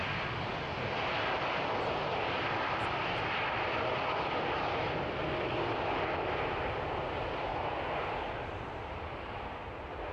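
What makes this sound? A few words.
jet engine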